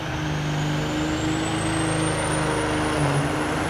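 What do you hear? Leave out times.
Caterpillar diesel of a cabover Freightliner pulling semi running hard under load as it drags the pulling sled down the track.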